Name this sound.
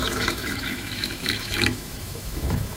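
pouring liquid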